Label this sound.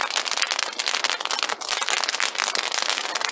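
campfire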